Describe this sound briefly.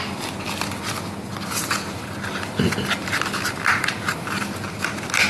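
Paper leaflets and a thin black card folder being handled: rustling and flapping of paper and card, broken by several sharp snaps and ticks.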